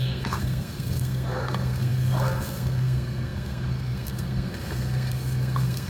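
Hands squeezing and kneading a soft mash of bread and boiled sweet potato on a plastic plate, with a few soft squishes about one and a half and two and a half seconds in, working it until it is sticky. Under it a steady low hum comes and goes.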